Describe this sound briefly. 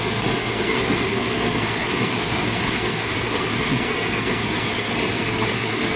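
Tractor-driven maize thresher running steadily: a loud, continuous machine noise over a constant low hum.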